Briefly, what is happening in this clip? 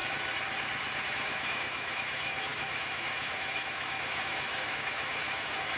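Engine-driven circular saw ripping a coconut-wood plank: the engine runs steadily under a high, hissing cutting noise from the blade.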